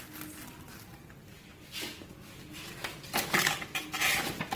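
Plastic packaging (bubble wrap and plastic bags) crinkling and rustling as it is handled, in scattered crackles that get louder and denser in the second half.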